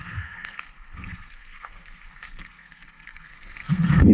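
Seawater sloshing and gurgling around a camera riding at the surface, with brief surges of water against it and a louder splash near the end.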